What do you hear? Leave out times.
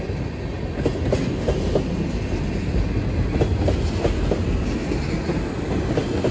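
Freight train of tank cars rolling steadily past close by: a continuous rumble of steel wheels on rail, with rapid clicking as the wheels run over rail joints.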